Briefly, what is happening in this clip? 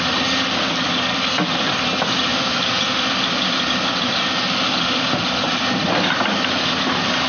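Hyundai 220LC crawler excavator's diesel engine running steadily as the machine works, with a held, even engine note.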